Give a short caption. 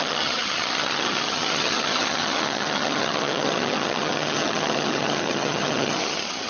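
Rough, hurricane-driven ocean surf breaking and foaming below a pier: a steady rush of crashing waves.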